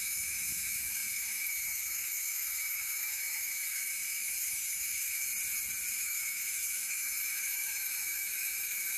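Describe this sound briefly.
Hand-held angle grinder with a diamond blade cutting concrete: a loud, steady, high-pitched grinding noise that holds an even level.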